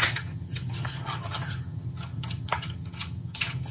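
Clear plastic packaging and small plastic toys being handled on a tabletop: irregular light clicks, taps and crackles, over a steady low hum.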